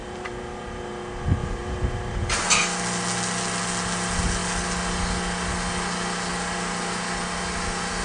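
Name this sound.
pressure washer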